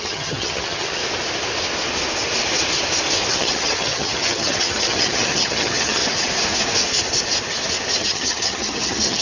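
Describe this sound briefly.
Two narrow-gauge steam locomotives, Palmerston and Taliesin, double-heading a train on the Ffestiniog Railway.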